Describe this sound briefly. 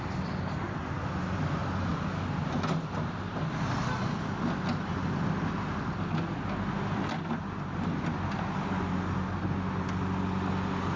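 Road traffic passing close by (cars, scooters and an auto-rickshaw), with the steady running of a JCB backhoe loader's diesel engine underneath.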